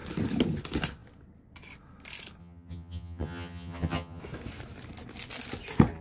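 A cardboard shipping box being torn open along its taped seam, with tearing and rustling of the cardboard and flaps and a few short knocks as the box is handled.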